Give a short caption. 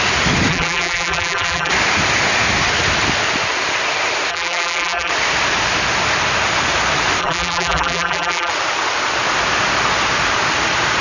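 Steady rush and splash of a large fountain's many water jets falling back into its basin.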